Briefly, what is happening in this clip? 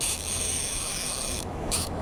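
Surf washing over the beach and wind buffeting the microphone.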